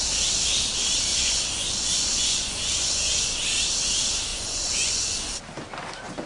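Steady high-pitched drone of insects in summer parkland, with no voices. It cuts off abruptly near the end, leaving quieter indoor room tone.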